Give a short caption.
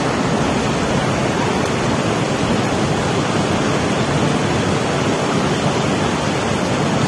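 Fast-flowing floodwater of a swollen creek rushing in a steady, unbroken noise.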